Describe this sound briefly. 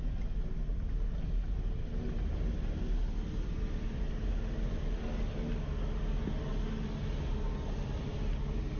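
Land Rover Defender 90 driving along a dirt track, heard inside the cab: a steady engine and drivetrain drone over a deep road rumble.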